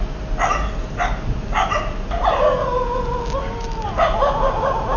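Stray dogs barking in short calls, with one longer drawn-out cry lasting about a second and a half in the middle.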